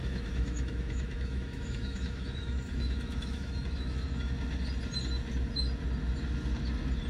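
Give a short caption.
Diesel engines of heavy earthmoving machinery (crawler bulldozers, a vibratory road roller, a dump truck) running steadily under load.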